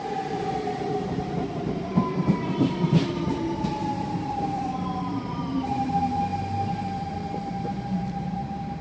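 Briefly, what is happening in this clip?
Siemens C651 metro train arriving and braking. The whine from its GTO-VVVF traction inverters glides steadily down in pitch as it slows, over rumbling and clattering wheels.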